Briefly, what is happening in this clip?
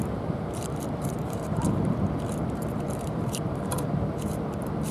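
Steady outdoor background noise: a low rumble with a faint steady hum under it, and scattered small clicks and ticks.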